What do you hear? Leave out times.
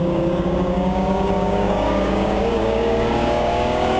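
Holden VT Commodore's V6 engine racing under load, heard from inside the cabin.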